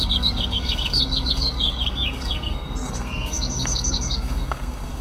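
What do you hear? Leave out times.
Small songbirds singing.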